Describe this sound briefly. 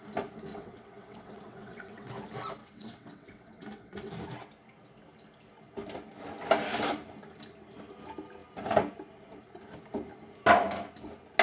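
Kitchen sink tap running while dishes are washed by hand, with repeated knocks and clatters of plastic containers and dishware being handled and rinsed.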